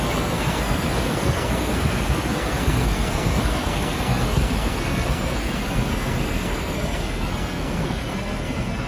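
Fast, turbulent river water rushing through rapids below a stone quay: a steady, even rush.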